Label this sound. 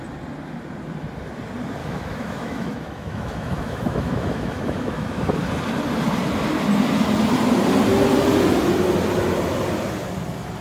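fire engine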